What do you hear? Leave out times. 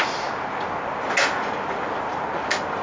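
A few short, sharp knocks and clicks.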